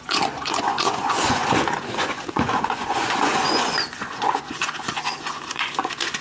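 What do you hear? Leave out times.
A small dog chewing a treat on the floor: a run of irregular crunches and clicks.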